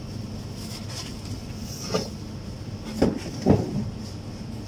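Steady mechanical hum, with a few short knocks and rustles from produce being handled in the vegetable bins; the two loudest come a little after three seconds in.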